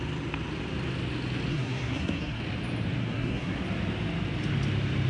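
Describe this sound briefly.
A steady low hum and hiss.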